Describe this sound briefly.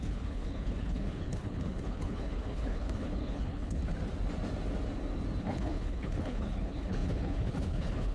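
Elevated rapid-transit train (SEPTA Market-Frankford Line El) running along the track, heard from inside the front car: a steady, loud rumble of wheels on the rails, with a few sharp clicks along the way.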